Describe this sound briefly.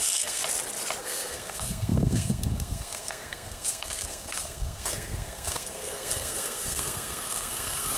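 Traxxas TRX-4 electric RC crawler on a 3S LiPo driving through soft, slushy snow and mud: electric motor and drivetrain whine with spinning tyres, with low thumps on the microphone.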